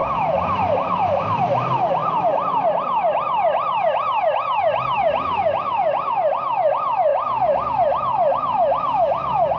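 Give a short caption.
Fire engine's siren on a fast repeating yelp.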